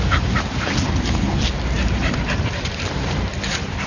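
Dogs play-fighting on grass, with short dog vocalisations scattered through, over a steady low rumble.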